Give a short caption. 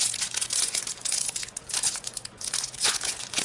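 Foil wrapper of a Yu-Gi-Oh booster pack crinkling and crackling as it is handled and torn open by hand.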